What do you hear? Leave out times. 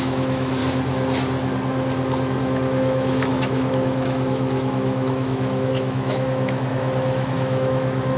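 Low, steady drone of several held tones with a slight pulse, from the drama's soundtrack underscore.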